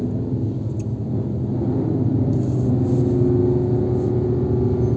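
Heavy diesel engine rumble from the car ferry as it manoeuvres to dock, heard from inside a car. It swells about two seconds in, with a steady hum riding on top toward the end.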